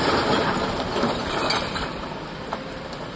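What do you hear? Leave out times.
SANY excavator's bucket scraping and grinding through broken quarry rock over its running diesel engine.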